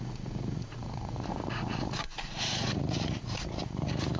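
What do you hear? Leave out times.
Domestic cat purring loudly and steadily.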